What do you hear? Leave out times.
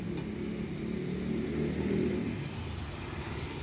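Road traffic on a wet street.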